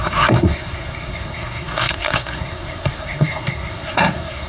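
A kitchen knife cutting through a green bell pepper onto a wooden chopping board: a few separate sharp knocks and cuts, the loudest less than half a second in and a short cluster about one and a half seconds in.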